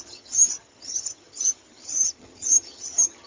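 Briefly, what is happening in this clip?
Yellow-vented bulbul nestlings begging for food.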